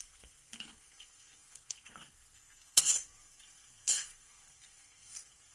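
Spatula scraping and knocking in a kadhai as a heap of freshly added sliced onions is stirred in hot oil: about six separate strokes, the loudest a little past two and a half seconds in, over a faint sizzle.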